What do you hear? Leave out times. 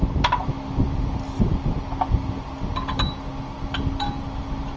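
Irregular light clicks and clinks of hand work with a tool among metal and plastic parts under a car, over a steady hum.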